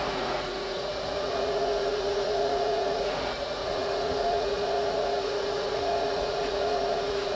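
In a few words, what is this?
vacuum cleaner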